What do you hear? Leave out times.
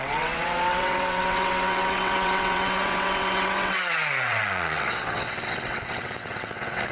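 Maruyama 26 two-stroke brush cutter engine idling.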